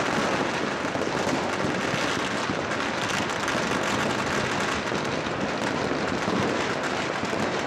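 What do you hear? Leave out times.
Firecrackers and aerial fireworks going off all over a city at once: a dense, continuous crackle of countless small bangs with no pause.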